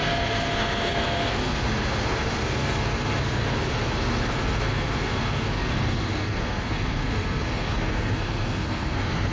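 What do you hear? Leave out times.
Yamaha 115 hp outboard motor running steadily at speed with the boat on the plane, over the rush of water and wind.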